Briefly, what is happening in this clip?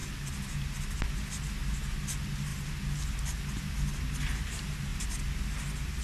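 Pencil writing on a paper notebook page: faint scratching strokes.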